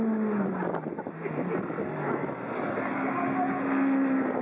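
Small engine of a motor trike running at low speed, its note dropping about a second in and rising again about three seconds in as the throttle is eased off and opened.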